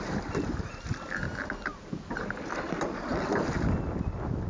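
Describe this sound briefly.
Canoe being paddled on open water: paddle strokes swishing and dripping, with scattered short knocks and clicks throughout.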